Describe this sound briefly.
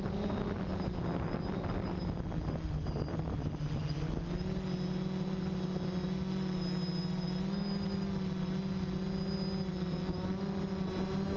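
Motors and propellers of a small remote-controlled camera aircraft running, heard up close from its onboard camera: a steady hum whose pitch dips and rises several times with throttle changes.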